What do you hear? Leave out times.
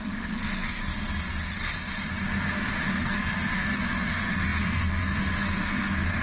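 Skis sliding and scraping over packed snow on a downhill run, with wind rushing over the microphone.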